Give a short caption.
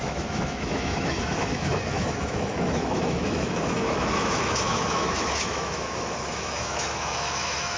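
JNR Class C12 tank locomotive C12 66 starting away with a train.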